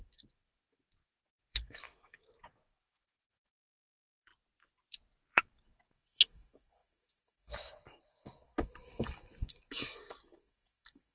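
Mouth-close chewing of crunchy Takis rolled tortilla chips: scattered sharp crunches and clicks with quiet gaps, then denser crunching mixed with breathy sounds a few seconds before the end.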